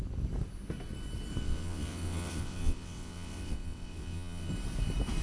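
Freight train's covered hopper cars rolling past below: a steady low rumble of wheels on rail, with a few scattered clicks and a faint thin high whine over it.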